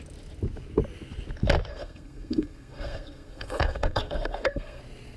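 A handful of sharp knocks and clatters of gear being handled in a fishing boat as the landing net is fetched, with a loud bang about one and a half seconds in and a cluster of knocks around four to five seconds.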